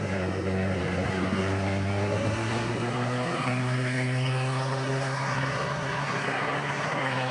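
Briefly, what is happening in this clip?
Hummer H1's 6.5-litre turbodiesel V8 driving off, with a high whistle rising and falling over the engine.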